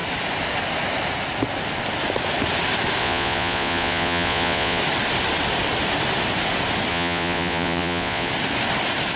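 Heavy surf: large ocean waves breaking and churning into whitewater, a steady rushing roar with no let-up, with a few faint clicks about one and a half to two and a half seconds in.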